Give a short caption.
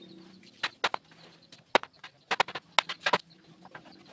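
Wooden mallet knocking wooden boards into a chair backrest frame: about ten sharp, irregular knocks, several in quick pairs.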